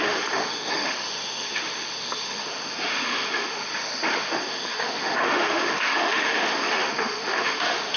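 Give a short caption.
Steady high-pitched insect chorus, with irregular short rustling and scraping noises over it.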